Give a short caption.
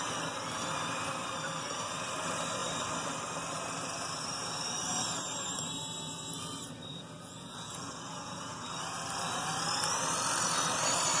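Small electric drive motors and gearboxes of a radio-controlled Cat 963 track loader model whining as it drives.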